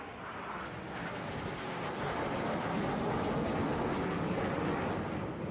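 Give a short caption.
Jet noise from four F/A-18 Hornets flying in diamond formation, each with two turbofan engines.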